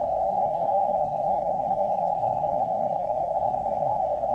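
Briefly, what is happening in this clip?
QRP Labs QMX+ transceiver receiving on the 15-metre CW band: steady band noise heard through its narrow CW audio filter, a narrow, even hiss with no Morse signals in it. The band is nearly empty.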